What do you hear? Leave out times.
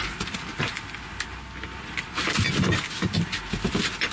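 Electric drill spinning a drum of stacked wooden discs on a threaded rod while a hand presses against it, sanding the drum true.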